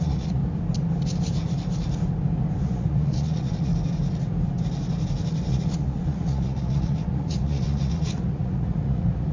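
Graphite pencil scratching across drawing paper in a series of short shading strokes, each run lasting up to about a second and a half with brief pauses between, over a steady low hum.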